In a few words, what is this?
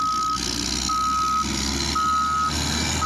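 motor grader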